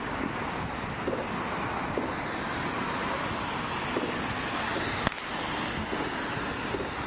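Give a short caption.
Dense, unbroken din of fireworks and firecrackers going off all around.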